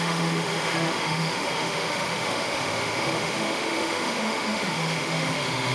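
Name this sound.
blender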